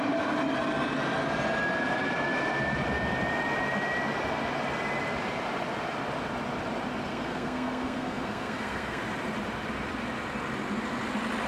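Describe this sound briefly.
Alstom Citadis electric tram passing close and pulling away, its traction motors whining.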